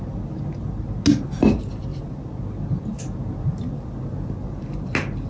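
Sharp clicks from handling a plastic bottle over a mixing bowl of flour: two clicks a third of a second apart about a second in, and a lighter one near the end, against a quiet room.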